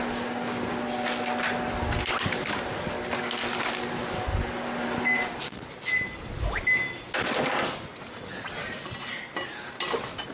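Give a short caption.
A spoon clinking and scraping in a small metal cup, with short ringing taps and a few sharp knocks.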